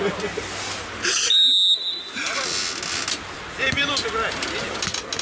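Players' voices on a football pitch, with a short, shrill whistle blast about a second in.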